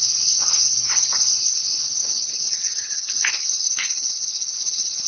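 A dense chorus of insects shrilling steadily at a high pitch.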